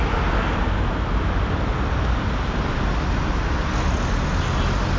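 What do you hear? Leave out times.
A car driving through city traffic: steady engine and road noise with passing vehicles, and a short car-horn toot late on.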